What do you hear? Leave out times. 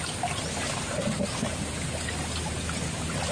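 Muddy creek water sloshing and trickling around a wading man's body as he gropes by hand into a hole in the bank for fish.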